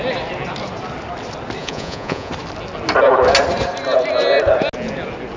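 People's voices talking in the background, with one nearby voice louder from about two and a half seconds in until the sound cuts off abruptly about four and a half seconds in.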